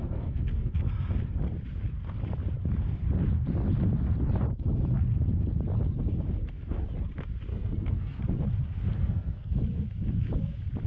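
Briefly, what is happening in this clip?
Gusty wind buffeting the microphone, heavy in the low end and rising and falling, over the swish of cross-country skis gliding on packed snow with scattered short pole plants.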